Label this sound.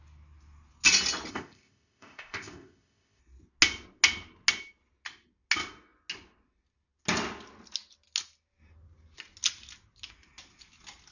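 hammer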